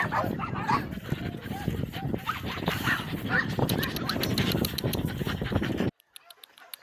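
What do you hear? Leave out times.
Many kennelled dogs barking together in a continuous, overlapping din.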